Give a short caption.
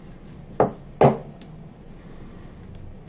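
Thin steel dental pick clicking and scraping against the metal parts of a Ronson Premier butane lighter as it works at the lighter's metallic gas filter: scattered small metallic clicks.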